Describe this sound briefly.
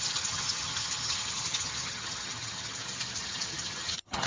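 Steady sizzling hiss of thin steaks frying in oil in a pan.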